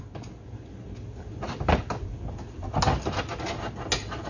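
Scattered light clicks and taps of a locking C-clamp being worked into place on an aluminium chainsaw side cover: small metal handling sounds, a few about one and a half seconds in and more over the last two seconds.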